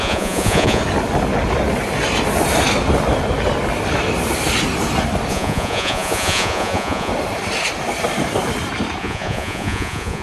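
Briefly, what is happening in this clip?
Toronto TTC subway train approaching and passing on open-air track.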